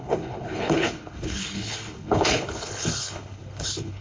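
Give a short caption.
Fabric rustling and a few light knocks from handling things on a cutting table.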